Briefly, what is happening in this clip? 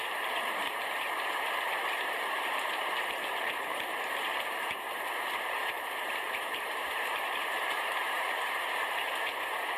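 Downpour of rain falling steadily on a roof, an even hiss with no let-up.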